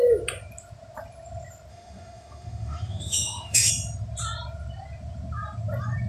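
A baby's short vocal sound right at the start, about a second long, rising and then falling in pitch. Scattered faint clicks and crackles follow from the middle onward, over a low rumble and a thin steady hum.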